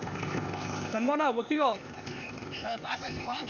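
Farm tractor's diesel engine running at idle, a steady low rumble under the voices.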